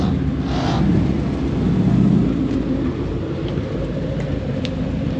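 A stream of Ford Mustangs driving past one after another, engines running with a deep, steady note.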